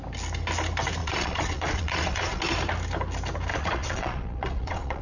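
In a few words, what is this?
ratchet wrench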